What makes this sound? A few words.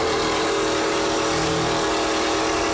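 sewing machine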